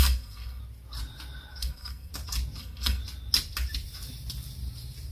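Secateurs cutting through a woodpigeon's ribs beside the backbone: a series of sharp snips and clicks, one loud snip just after the start and another near the end, with lighter ones between.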